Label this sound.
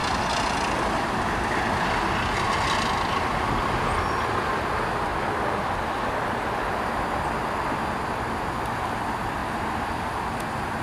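vehicle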